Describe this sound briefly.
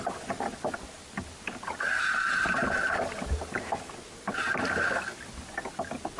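Spinning reel on a bent jigging rod working under the load of a hooked amberjack.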